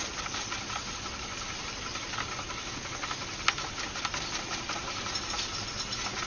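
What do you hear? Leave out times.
Hand wet-sanding a car's clear coat with sandpaper on a small block, in quick back-and-forth strokes that make a steady rhythmic scratching. The sanding is levelling a run (sag) in the clear coat down flush with the surrounding finish.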